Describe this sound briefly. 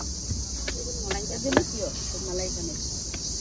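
Steady high-pitched chorus of insects shrilling, with about ten sharp knocks spread irregularly through it and faint voices in the background.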